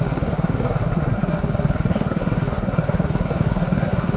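Motorcycle engine running steadily at a constant speed, heard close up from the moving bike, an even rapid throb with no change in pace.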